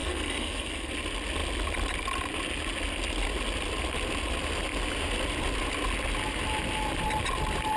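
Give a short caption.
Wind buffeting the microphone of a camera moving with a mountain bike ride, over the steady hiss and rattle of tyres rolling on a loose gravel track.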